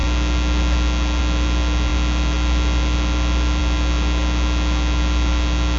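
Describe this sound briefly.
Steady electrical hum with a dense stack of overtones, unchanging throughout, with a few faint soft ticks now and then.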